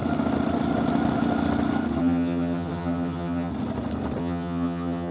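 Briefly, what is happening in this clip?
Vintage modified race car engine running steadily, heard from inside the open cockpit, its pitch rising and falling a little with the throttle.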